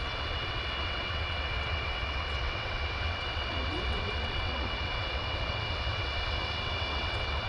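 Aircraft engines running steadily: a broad rushing noise with a high whine made of several steady tones.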